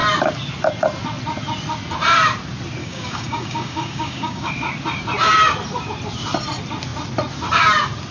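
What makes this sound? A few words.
chicken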